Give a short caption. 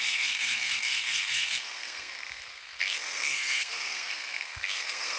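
A hand-held angle grinder with an abrasive disc grinds the steel blade of a slaughtering machete. Its high-pitched whine rises and dips in repeated passes as the disc bites the metal.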